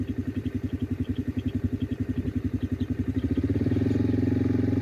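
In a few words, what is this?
engine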